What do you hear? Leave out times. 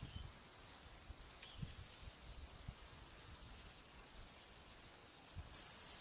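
Insects droning steadily in a high-pitched, unbroken chorus.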